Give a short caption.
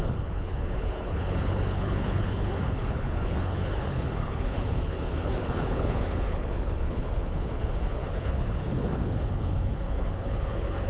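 Motorbike running steadily on the road, a low engine hum under constant wind and road noise.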